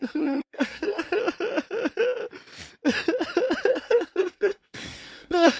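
A person crying in broken sobs: two runs of short, quick sobs, several a second, with a brief catch of breath between them about three seconds in.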